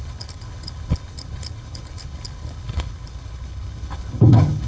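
Removed Hummer H3 water pump with its bearing spun by hand, giving a faint run of fine clicking from the fried bearing, then two louder knocks near the end.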